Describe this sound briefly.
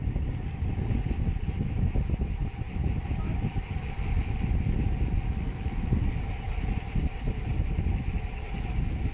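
Wind buffeting the microphone of a camera on a moving road bike: a loud, steady rumble, with a faint steady hum underneath and a couple of faint ticks.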